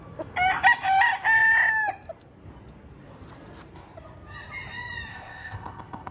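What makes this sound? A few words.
rooster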